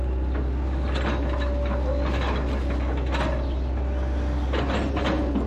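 Hitachi Zaxis 110 excavator's diesel engine running steadily under load, heard from inside the cab, with a steady hydraulic whine. Several short hisses come as the hydraulics swing the arm and work the bucket.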